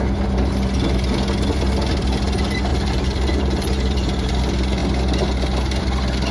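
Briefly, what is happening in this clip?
ASV SR80 Posi-Track compact track loader's diesel engine running steadily while the machine drives on rubber tracks over gravel.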